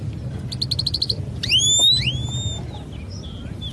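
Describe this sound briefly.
Caged goldfinches singing: repeated short whistled notes that sweep upward, in quick pairs and runs, mixed with brief buzzing trills.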